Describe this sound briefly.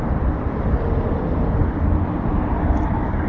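Outdoor city street ambience: steady noise of car traffic on the road beside the embankment.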